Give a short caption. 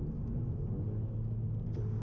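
Car engine and exhaust droning steadily, heard from inside the cabin at highway speed.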